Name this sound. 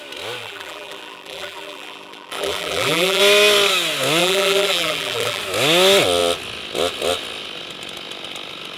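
chainsaw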